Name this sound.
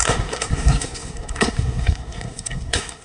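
branches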